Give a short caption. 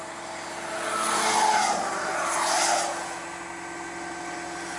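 Traffic passing on a wet highway, three vehicles swishing by in turn, each swelling and fading with a falling pitch. Under them a steady hum from the flatbed tow truck's hydraulic winch, running as it pulls the car onto the bed.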